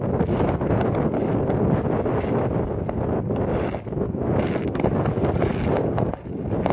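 Wind buffeting the microphone in a steady, loud rushing noise, with scattered short pops from distant fireworks.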